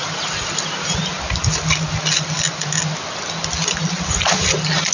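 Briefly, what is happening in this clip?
Footsteps of rubber boots on wet grass and mud, with irregular soft crunches and rustles of plants underfoot, over a low steady hum and a few faint short rising chirps.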